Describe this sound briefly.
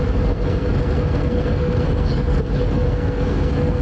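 Steady low rumble of idling truck engines and street noise, with a constant droning tone over it.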